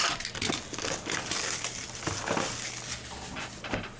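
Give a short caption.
Plastic shrink wrap being torn and crinkled off a sealed trading-card hobby box, mixed with scattered clicks and taps as the cardboard box is handled.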